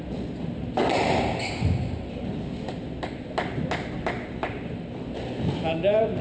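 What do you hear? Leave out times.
A squash rally.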